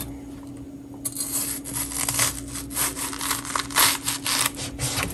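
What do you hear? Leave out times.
Chef's knife cutting through a ripe watermelon on a wooden cutting board, slicing the flesh off the rind.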